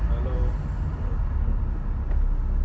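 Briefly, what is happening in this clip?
Steady low engine rumble and road noise of a large vehicle, heard from on board as it moves slowly in city traffic.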